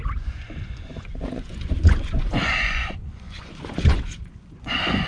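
Shimano Ocea Jigger conventional reel being cranked under heavy load against a big fish, with a few low knocks and two short rasping hisses about two and a half seconds apart.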